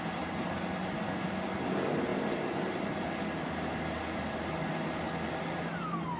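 Eurocopter AS350B-2 AStar helicopter running on the ground, with its Turbomeca Arriel turboshaft whining steadily over a low rotor and engine hum. Past five and a half seconds in, the turbine whine falls steadily in pitch as the engine winds down.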